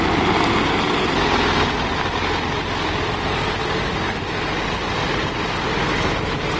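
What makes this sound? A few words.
truck engine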